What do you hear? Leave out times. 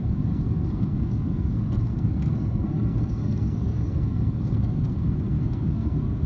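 Steady low rumble of a jet airliner's cabin, heard from a window seat beside the turbofan engine while the plane is on its low approach to land, with a faint steady whine above the rumble.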